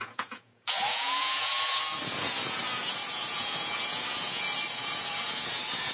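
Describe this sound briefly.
Angle grinder with a cut-off disc cutting through a steel rod. The motor's whine sags in pitch as the disc bites and recovers as it eases off.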